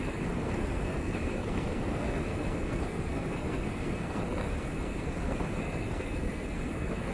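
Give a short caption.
Loud wind buffeting on the microphone of a moving motorcycle, over the rumble of the engine and road.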